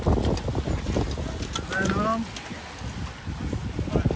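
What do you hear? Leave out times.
Wind on the microphone and the whir of a bunch of racing bicycles passing close by, with spectators' voices.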